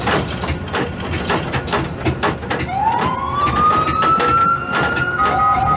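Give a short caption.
Quay crane machinery whining as it works: a tone rises in pitch as a move speeds up, holds at a steady, slightly wavering pitch.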